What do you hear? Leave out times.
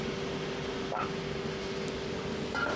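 Dried Bombay duck pieces being rinsed by hand in water in steel plates.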